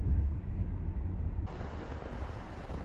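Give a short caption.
Car road noise: a steady low rumble of a car driving at highway speed.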